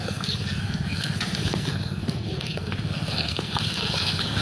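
Rustling and tearing of water hyacinth and wet grass being pulled up by hand, with scattered small snaps and crackles.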